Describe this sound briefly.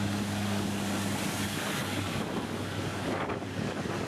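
Diesel train's engine running and revving.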